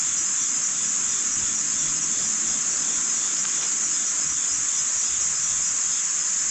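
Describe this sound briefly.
Steady high-pitched insect chorus, with a softer chirp repeating at an even pace underneath.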